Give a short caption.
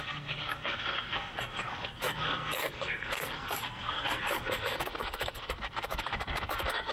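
Bristle brush scrubbing a wheel and tire coated in cleaner, a run of quick scraping strokes.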